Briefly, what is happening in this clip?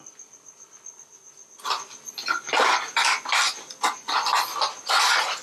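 Packaging being handled during an unboxing: irregular rustling and crinkling.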